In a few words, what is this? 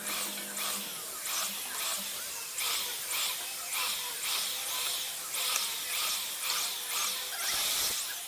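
hand saw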